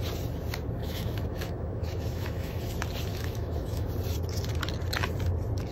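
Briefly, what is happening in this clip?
Paper rustling and soft clicks as journal pages and a paper tag are handled and a page is turned, over a steady low background hum.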